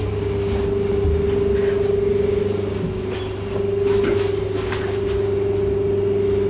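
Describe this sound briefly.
A steady low hum of one pitch, as from a building's ventilation or electrical plant, with scattered faint knocks and rustles from footsteps on carpet and a handheld camera.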